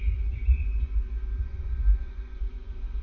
Kriaunos., Lithuania, observation tower
contact microphones on the metalic construction of 36 meters observation tower
5 June 2016, 15:15